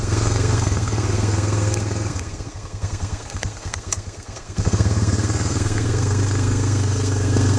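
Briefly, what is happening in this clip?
ATV engine running while the quad is ridden, revving up in three longer stretches and easing back to a rougher, lower run between them.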